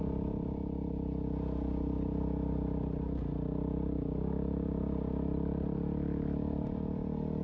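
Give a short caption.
Dirt bike engine running steadily at low trail speed.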